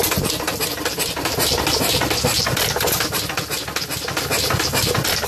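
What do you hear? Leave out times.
International Harvester Famous 1 hp hit-and-miss gas engine running: a fast, even clatter of its valve and igniter gear.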